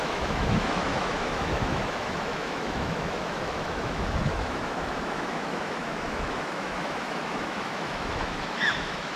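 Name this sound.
stream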